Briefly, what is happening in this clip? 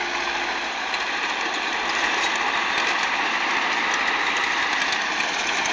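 DT-75ML crawler tractor's diesel engine running steadily under load as it pulls a hitch of three seed drills.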